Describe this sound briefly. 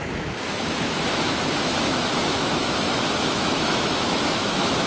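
Steady rushing roar of the Stigfossen waterfall and its spray.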